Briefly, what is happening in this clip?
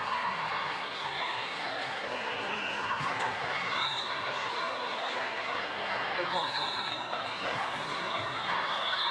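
Busy volleyball hall: many voices talking and calling out across several courts, with sneakers squeaking on the hardwood floor and volleyballs being hit and bouncing, all echoing in the large gym.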